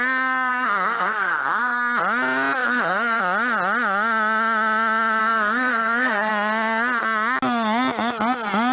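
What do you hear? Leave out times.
Vintage McCulloch two-stroke chainsaw running at high revs in a cut. Its pitch dips and recovers again and again as the chain loads in the wood.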